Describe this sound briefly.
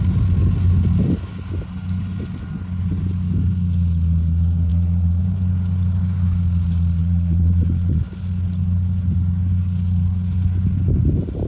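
Rice combine harvester's engine running with a steady low drone as it cuts the paddy, dipping briefly a couple of times.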